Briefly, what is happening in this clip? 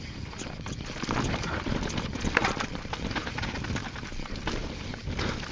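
Mountain bike descending a rough dirt trail at speed: tyres on dirt and roots, with the bike rattling and knocking over bumps, irregularly and continuously, over a low rumble of wind on the microphone.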